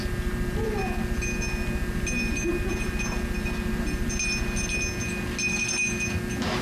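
Bell-like chiming: a high ringing tone that sounds in several short stretches, starting about a second in and loudest in the second half.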